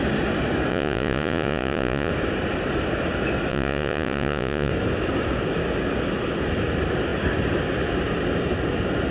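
Freight train of tank wagons rolling along the line: a steady rolling rumble and rush of wheels on rails that holds even throughout.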